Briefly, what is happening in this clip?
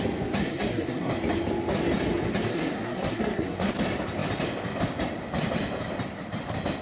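A JR 103 series electric commuter train pulling out of the station. It starts as a low rumble.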